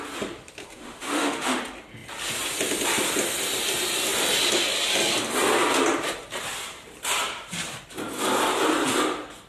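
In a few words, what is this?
dowel installation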